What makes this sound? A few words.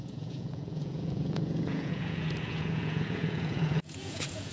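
vehicle engine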